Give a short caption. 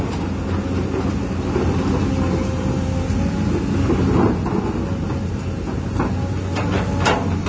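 Radio-controlled JCB hydraulic excavator model running its hydraulic pump with a steady hum as it works its arm and swings.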